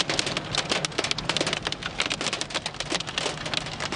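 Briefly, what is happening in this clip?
Rain pelting a car's windscreen and roof from a supercell thunderstorm.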